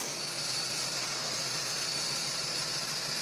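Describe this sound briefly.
Automatic lathe running, turning brass parts under a flood of cutting oil: a steady machine noise with a constant high whine and a low churning.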